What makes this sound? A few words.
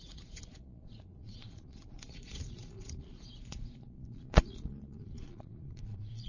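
footsteps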